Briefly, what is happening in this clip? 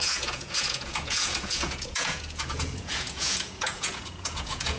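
Hand ratchet on an extension clicking in quick, uneven runs while loosening a 10 mm bolt.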